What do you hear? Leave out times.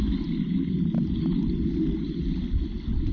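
Low, muffled underwater rumble picked up by a submerged camera, with scattered faint ticks and clicks.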